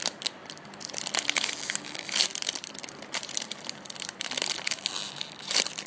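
Thin clear plastic bag crinkling on and off as fingers squeeze and turn a squishy toy inside it.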